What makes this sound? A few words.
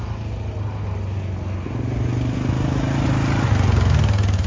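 wheel loader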